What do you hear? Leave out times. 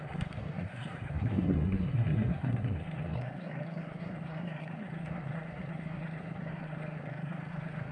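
Small 4x4 compact tractor's diesel engine running steadily at low revs as it drives out of the cane rows, with a couple of louder surges along the way.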